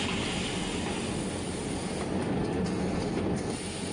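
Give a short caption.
Steady running din of tissue-paper converting machinery, including an industrial band saw roll-cutting machine and its conveyors, with a low hum and a constant hiss.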